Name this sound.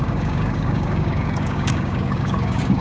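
outboard motor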